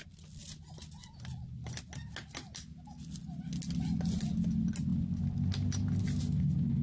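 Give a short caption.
Dry, splintered cedar wood and twigs cracking and snapping in sharp, irregular clicks as loose pieces are worked off a fallen log, with leaf litter crunching underfoot.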